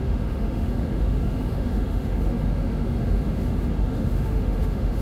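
Steady low rumble of a car driving along a paved road: engine and tyre noise heard from inside the moving car.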